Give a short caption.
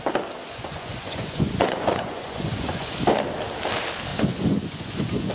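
Aerial fireworks going off.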